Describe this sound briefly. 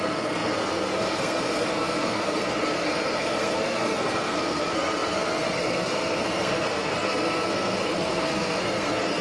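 Vertical milling machine running, its spiral end mill side-cutting a flat of a hexagon on a metal fitting: a steady mechanical running noise with a constant whine.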